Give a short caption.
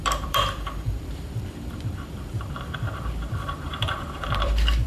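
Allen key turning a bolt out of a turntable's top plate: faint scattered clicks and ticks of metal on metal.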